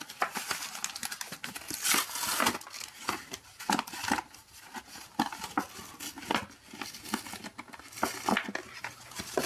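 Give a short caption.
Clear plastic blister and cardboard backing of a Pokémon TCG three-pack blister pack being torn open and peeled apart by hand: irregular crinkling and crackling of the stiff plastic, with sharp snaps as it tears.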